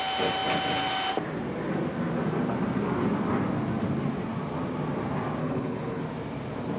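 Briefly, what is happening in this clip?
Wood-Mizer LT300 bandsaw mill cutting walnut burl.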